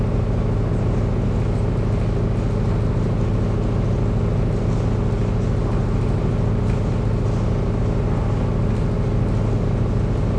berlin, reuterstraße: verkehrsinsel - the city, the country & me: traffic island
generator at a construction site of a combined sewer
the city, the country & me: august 20, 2010
Berlin, Germany, 28 August 2010